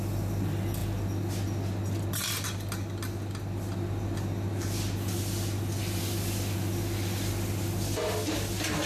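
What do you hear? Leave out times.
Kitchen clatter.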